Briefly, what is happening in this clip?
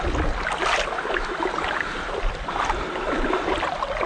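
Shallow seawater sloshing and splashing, with wind noise on the microphone and a few sharper splashes through it.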